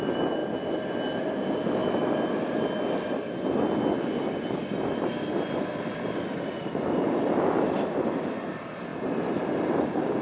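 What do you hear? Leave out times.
Large farm tractors pulling cultivators through stubble: the diesel engines run steadily under load over the rumble and rattle of the cultivator frames and tines in the soil.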